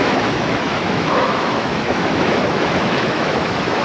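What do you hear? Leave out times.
Ocean surf washing steadily, an even rushing noise with no clear breaks.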